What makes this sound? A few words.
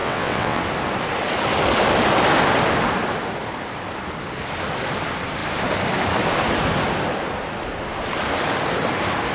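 ocean waves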